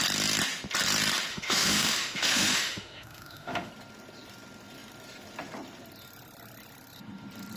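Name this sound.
spray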